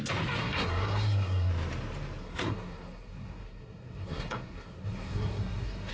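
A 1961 Jeep CJ5's four-cylinder engine running at low speed as the Jeep crawls over a dirt slope, swelling twice. A few sharp knocks from the body or suspension cut through it.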